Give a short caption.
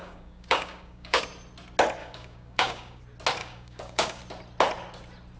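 Steel framing hammer driving 10-centimetre nails through a wooden ridge board into the rafters.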